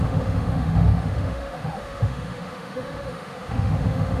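Bambu Lab X1 Carbon 3D printer printing in Ludicrous speed mode: the stepper motors whine in short rising and falling tones as the toolhead darts across the bed. Under them is a low rumble that swells through the first second and a half and again near the end.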